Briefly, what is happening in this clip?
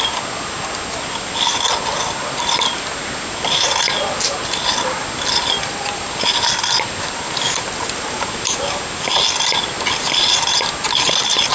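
Homemade tin-can Stirling engine running, its wire crank and linkage clicking and rattling in irregular bursts of short taps.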